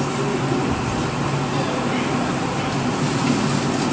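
Steady background din of a busy eatery: a constant low hum under faint, indistinct voices, with traffic-like noise mixed in.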